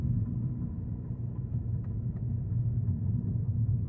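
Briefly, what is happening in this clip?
A car driving along: a steady low rumble of road and engine noise, with a few faint clicks.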